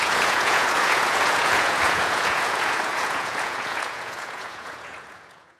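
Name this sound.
audience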